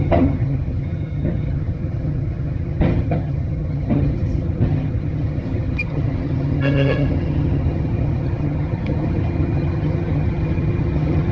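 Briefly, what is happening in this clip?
Heavy diesel earthmoving machinery, a bulldozer and dump trucks, running steadily under load.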